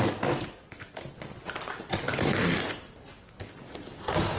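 Cardboard box being opened: packing tape slit and pulled off with scratchy, crinkling rasps in a few short spells, with cardboard rustling.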